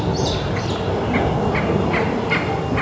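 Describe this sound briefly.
A bird calling outdoors.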